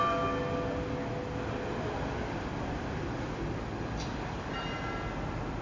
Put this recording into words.
standing in the hotel balcony. Easter evening. calling to mass